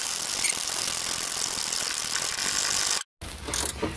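Ratcheting wrench clicking rapidly and steadily as it backs the rear axle bushing bolt out of a Chevy Aveo's trailing arm, a bolt that is coming out only slowly. It cuts off abruptly about three seconds in, then comes back in a few short bursts.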